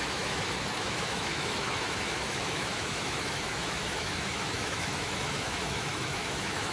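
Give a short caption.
Heavy rain pouring down steadily in a dense, even hiss.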